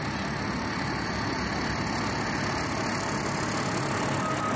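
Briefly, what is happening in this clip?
Miniature railway train rumbling past on its ride-on track.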